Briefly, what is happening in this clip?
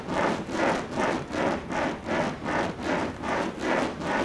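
Smovey swing rings shaken in a steady rhythm.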